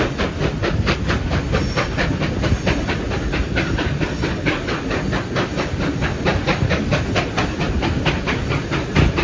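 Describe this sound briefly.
Steam locomotive 3801, a NSW C38 class Pacific, working hard up a steep grade. Its exhaust beats come in a fast, even rhythm and are heard from a carriage further back in the train.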